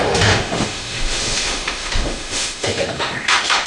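Knocks, clicks and rattles of a desktop PC tower case being handled, with a quick run of sharp clicks near the end.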